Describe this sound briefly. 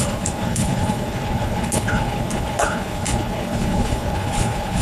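Mostly near silence: a few faint clicks.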